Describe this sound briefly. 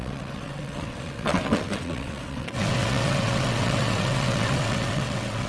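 A JCB 3DX backhoe loader's diesel engine running steadily as the machine drives through shallow water, with splashing noise over the engine hum.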